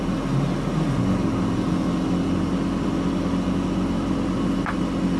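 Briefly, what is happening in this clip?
Toyota Tacoma's V6 engine idling steadily.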